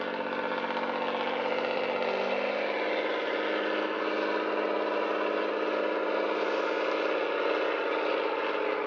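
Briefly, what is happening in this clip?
Off-road trial truck's diesel engine running hard under heavy load as it climbs a steep slope, loud and steady, its pitch shifting a couple of times.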